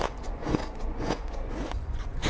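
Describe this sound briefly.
A person biting into and chewing squeaky ice blocks dusted with matcha powder, in a continuous run of crisp crunches and cracks as the ice breaks between the teeth.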